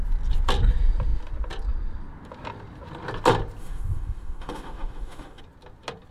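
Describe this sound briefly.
Scattered clicks and knocks of hand work under a vehicle.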